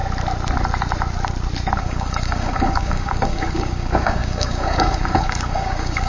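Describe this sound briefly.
Underwater sound picked up through a camera's waterproof housing: muffled water movement with a steady low rumble and many small clicks and crackles.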